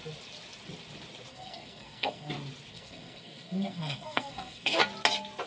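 Sliced onions and garlic sizzling gently in an aluminium wok over a lowered flame, while a metal spatula stirs them. The spatula scrapes and knocks against the pan about two seconds in, then several times in quick succession near the end, the loudest sounds here.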